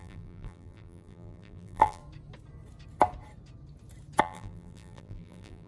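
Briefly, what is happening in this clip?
Knife chopping broccoli into small pieces.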